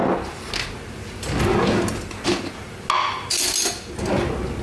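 Glass seasoning jars knocking and clinking on a kitchen worktop as one jar's lid is unscrewed and set down: a few sharp knocks, with a short scraping rasp about three and a half seconds in.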